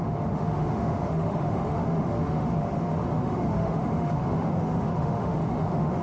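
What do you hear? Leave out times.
Steady cabin noise inside a Boeing 777-300ER at cruise: the drone of its GE90-115B turbofan engines blended with the rush of air along the fuselage, heard from a window seat.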